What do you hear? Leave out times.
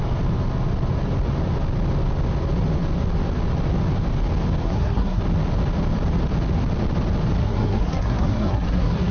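Bentley Continental Flying Spur's twin-turbo W12 under full-throttle acceleration, heard from inside the cabin. The engine note rises steadily and drops sharply at each automatic upshift.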